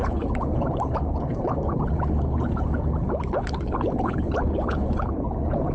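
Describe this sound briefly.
Underwater ambience: continuous bubbling and gurgling water over a low, steady rumble, muffled, with most of the sound in the low and middle range.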